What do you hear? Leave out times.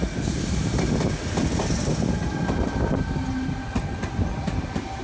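Sydney Trains Tangara (T set) electric train rolling along the platform with a low rumble and irregular clacks as its wheels pass over the rail joints, plus a thin steady whine.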